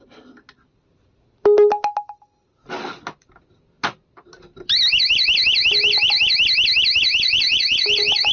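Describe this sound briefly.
Alarm siren wailing loudly with a rapid high warble, set off when a magnetic door contact is pulled apart.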